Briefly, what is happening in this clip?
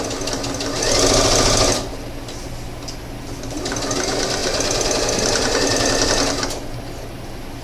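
Electric sewing machine stitching in runs.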